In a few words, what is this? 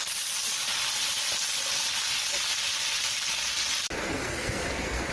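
frying food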